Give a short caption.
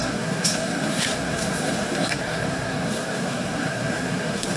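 PEX crimping tool closing a copper crimp ring onto a vinyl air hose over a brass fitting: scattered sharp metallic clicks and creaks from the tool's jaws and handles.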